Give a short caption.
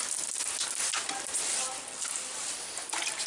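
A wet sponge scrubbing a Pinarello road bike's wheel and frame: bursts of hissy rubbing, about three main bouts, with many small clicks in between.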